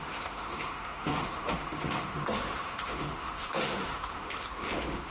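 Curry being stirred in a wok: faint scattered ticks and taps of the stirring utensil against the pan, with two sharper knocks around the middle, over a faint steady hum.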